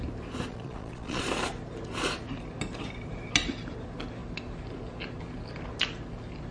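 Metal fork scraping and clinking lightly against a porcelain plate while twirling spaghetti, in scattered small clicks, with a sharper clink about halfway through and another near the end.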